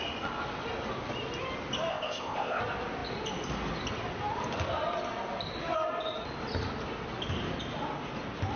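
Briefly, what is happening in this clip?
Basketball bouncing on an indoor court during play, with players' short indistinct shouts and calls throughout, in a large hall.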